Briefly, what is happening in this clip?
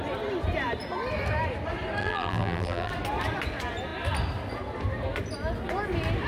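Basketball dribbled on a hardwood gym court, a run of short bounces echoing in the hall, over voices from players and the sideline.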